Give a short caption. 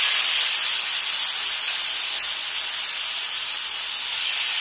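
Chicken breast pieces in a yogurt and olive-oil marinade sizzling on a hot electric griddle.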